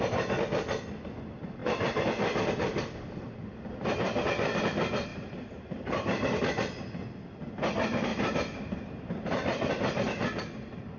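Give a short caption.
Double-stack intermodal container train rolling steadily past.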